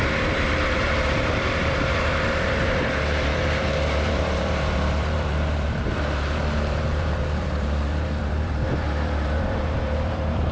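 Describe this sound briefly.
Small tiller outboard motor running steadily under way, pushing an aluminum boat at a constant throttle.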